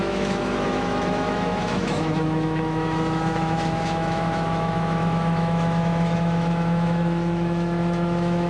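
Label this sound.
race car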